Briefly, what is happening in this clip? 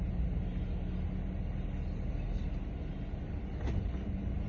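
Double-decker bus running along the road, heard from inside.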